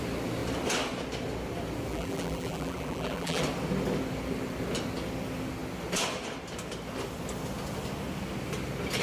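Sumitomo S265 excavator's diesel engine running steadily under load while digging, with a short sharp knock four times, about every two and a half seconds.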